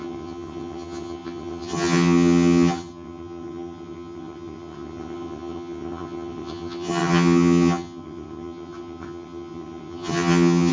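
Vacuum pump of an electric desoldering gun, run three times for about a second each to suck solder from a transistor's pins. Its motor whine rises in pitch each time it spins up. A steady low hum carries on between the runs.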